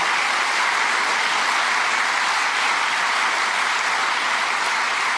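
Audience applauding, a dense and steady clapping that holds at an even level.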